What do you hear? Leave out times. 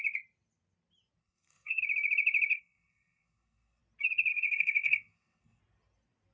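Yellow-vented bulbul (trucukan) calling loudly.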